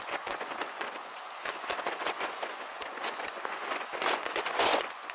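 Rain pattering, with many sharp drop impacts ticking over a steady hiss and a couple of louder swells about four and five seconds in.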